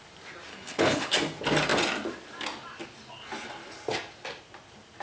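Cardboard boxes being knocked and scratched by kittens playing inside them: a sharp bump about a second in, a second-long flurry of scrabbling and thumps, then a few lighter knocks.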